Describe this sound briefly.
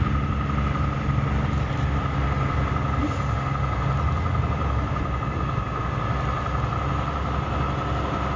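Heavy diesel truck engine running as a tipper truck drives slowly past and away, with a high steady whine over the engine for much of the pass.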